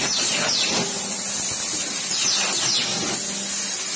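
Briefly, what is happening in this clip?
Fully automatic hydraulic paper plate making machine running: a steady hiss and hum, with repeated clacks from its working cycle.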